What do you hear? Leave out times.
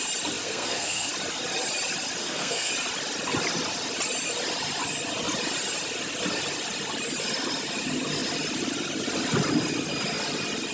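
Vertical form-fill-seal packaging machine running, making four-side heat-sealed pouches: a steady mechanical noise with a repeating beat as it cycles.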